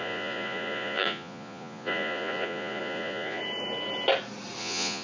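Police radio scanner feed playing from an online live audio stream: an open channel of static with steady tones, cut off by a sharp squelch click about a second in. It keys up again and is cut off by a second click about four seconds in.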